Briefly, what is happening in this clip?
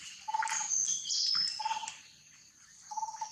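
Birds calling.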